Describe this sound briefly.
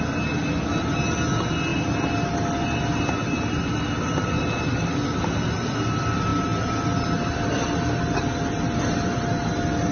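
Steady mechanical noise of workshop machinery.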